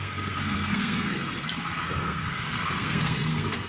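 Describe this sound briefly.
Steady low mechanical hum of a workshop, with hand tools working on a steering rack's tie-rod end.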